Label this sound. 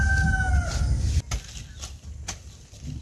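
rooster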